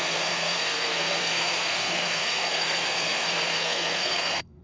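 Small handheld vacuum cleaner running steadily, a loud even rush with a thin high whine on top, picking up shed pet fur from a tile floor. It cuts off suddenly near the end.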